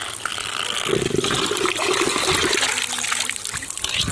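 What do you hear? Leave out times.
Running water splashing onto stones and pouring into a metal basin of fresh greens, with hands swishing the greens through the water to wash them.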